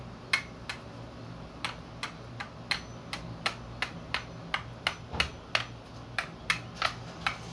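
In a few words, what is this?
hammer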